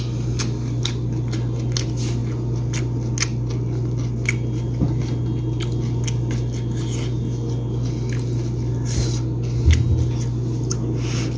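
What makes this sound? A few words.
spoon on pan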